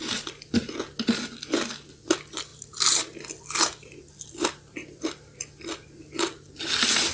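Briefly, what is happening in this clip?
Close-up crunching and chewing of crispy curly fries: irregular sharp crunches, clustered at times, with quieter chewing between.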